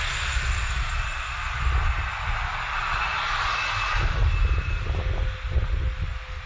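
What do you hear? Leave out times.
A car driving past on a narrow street.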